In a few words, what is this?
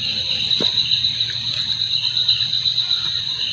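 insects and bird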